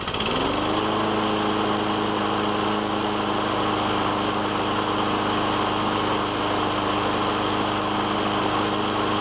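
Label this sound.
lawn mower engine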